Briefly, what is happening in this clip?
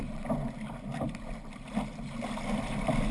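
Water rushing and splashing along an outrigger canoe's hull and ama as the crew paddles, with short splashes from paddle strokes and wind buffeting the microphone.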